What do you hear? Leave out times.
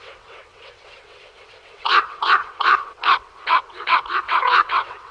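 Common raven (Corvus corax) calling.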